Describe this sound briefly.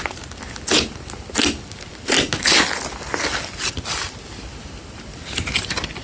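Glossy slime being squeezed, stretched and pressed by hand, making sticky clicking and crackling pops. The pops come in clusters separated by short pauses.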